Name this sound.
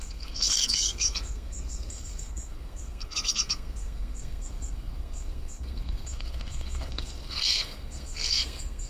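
starling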